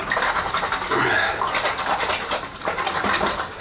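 Sugar water sloshing unevenly inside a 2-litre plastic bottle shaken by hand to dissolve the sugar.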